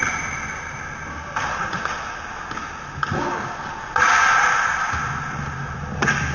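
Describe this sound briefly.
Inline hockey play at the net: sharp clacks of sticks and puck striking.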